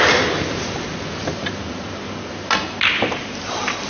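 Two sharp snooker-ball clicks about a third of a second apart, some two and a half seconds in: the cue tip striking the cue ball, then the cue ball hitting a red on a shot that pots it.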